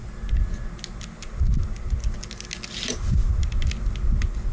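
A metal palette knife dabbing and scraping paint on poster board, making a string of light, irregular clicks and soft knocks.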